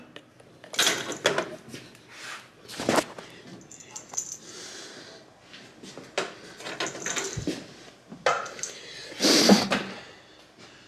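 Irregular clicks, knocks and light metallic clatter of hands working inside the sheet-metal housing of a Rivacold BEST refrigeration unit, unplugging the display's connector. A few louder knocks stand out, the loudest about nine and a half seconds in.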